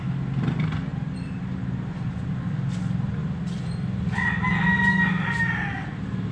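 A rooster crowing, one drawn-out call starting about four seconds in and lasting about a second and a half, with the tail of an earlier crow just at the start. A steady low hum runs underneath.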